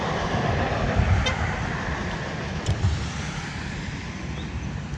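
A car passing over a road bridge: a swell of tyre and road noise that rises over the first couple of seconds and then fades, under wind buffeting the microphone. Two faint clicks sound about one and a half and three seconds in.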